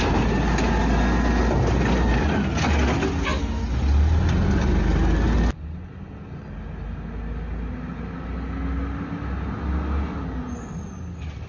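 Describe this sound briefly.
Automated side-loader garbage truck: its engine runs loud and close while the lifting arm tips a cart.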